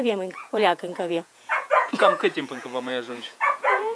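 A woman speaking: an elderly villager's voice, no other clear sound.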